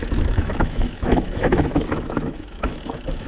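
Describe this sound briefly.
Mountain bike riding over a rough, rocky dirt trail: tyres crunching over stones, with irregular knocks and rattles from the bike over a steady low rumble.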